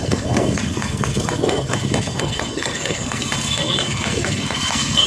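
A horse's hooves beating rapidly and regularly on the paved road as it pulls a racing tanga (two-wheeled horse cart), with a motorcycle engine running close alongside and voices in the background.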